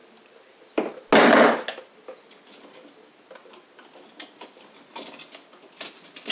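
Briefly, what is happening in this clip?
Small clicks and taps of hand tools: a screwdriver working at an electrical outlet box and tools handled at a belt tool pouch.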